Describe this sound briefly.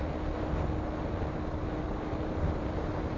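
A motorcycle riding at a steady speed, its engine hum buried under heavy wind buffeting on the microphone.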